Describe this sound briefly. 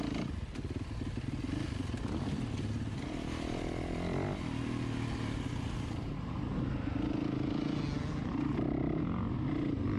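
Yamaha WR450F dirt bike's single-cylinder four-stroke engine running under load on a trail, its revs rising and falling over and over.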